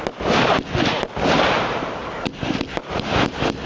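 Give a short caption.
Brothers Pyrotechnics Magneto Burst 49-shot firework cake firing.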